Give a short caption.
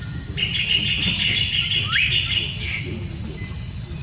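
A bird calling outdoors.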